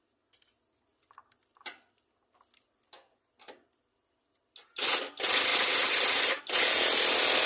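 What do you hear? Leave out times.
Scattered light metal clicks and clinks of hand tools against the gearbox.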